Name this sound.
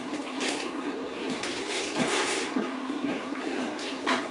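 potatoes in pot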